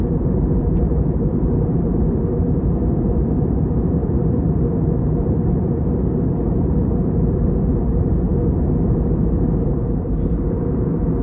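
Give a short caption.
Steady roar of cabin noise inside an Airbus A321neo in flight, heard from a window seat beside its Pratt & Whitney PW1100G geared turbofan engine.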